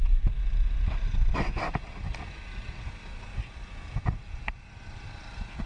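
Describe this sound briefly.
Wind rumbling on the microphone of a moving bicycle, with scattered clicks and rattles from the bike.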